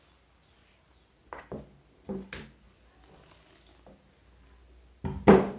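Spatula knocking and scraping against a plastic mixing bowl while stirring flour into a wet batter: a few short knocks about one and a half seconds in, and a louder pair near the end.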